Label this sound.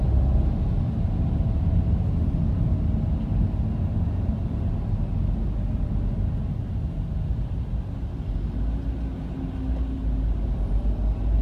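car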